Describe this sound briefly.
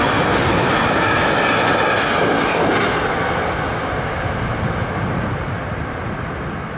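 Freight train of empty container flat wagons rolling past at close range.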